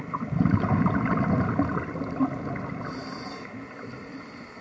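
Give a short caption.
Scuba diver breathing through a regulator underwater.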